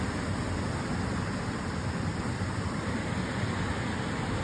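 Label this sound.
river rapids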